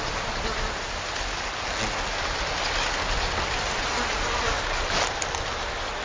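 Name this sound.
insects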